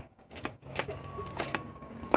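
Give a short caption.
Irregular footsteps and knocks from a handheld phone being carried across bare concrete and down concrete stairs.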